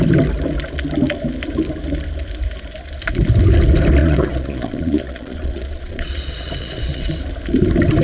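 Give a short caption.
Scuba diver breathing through a regulator, heard underwater.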